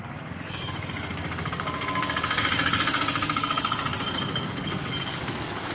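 Auto-rickshaw's small engine with a fast knocking rattle, swelling to its loudest about two and a half seconds in as it passes close and then easing off, over the hiss of tyres on a flooded road.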